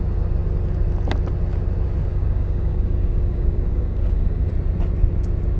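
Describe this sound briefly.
Steady low engine drone, like an idling truck heard from inside its cab.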